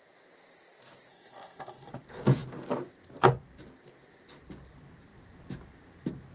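Small metal engine parts, bolts and washers, being picked up and handled by hand: a scattering of light clicks and taps, the two loudest about two and a half and three and a half seconds in.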